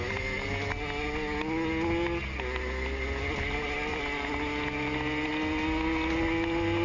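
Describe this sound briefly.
Hercules GT moped's two-stroke engine running hard.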